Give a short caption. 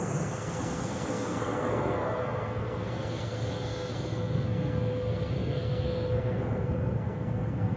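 Automatic car wash heard from inside the car's cabin: a steady low rumble of the wash machinery, with two spells of high hissing as water jets spray the car.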